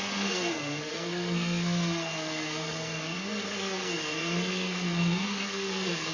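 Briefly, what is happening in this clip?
Vacuum cleaner running over carpet: a loud, steady rush of air with a motor hum that dips and rises in pitch.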